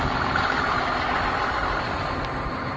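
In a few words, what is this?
tractor engine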